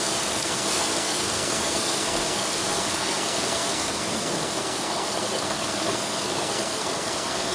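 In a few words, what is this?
frying food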